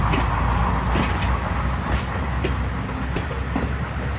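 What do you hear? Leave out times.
A steam train running.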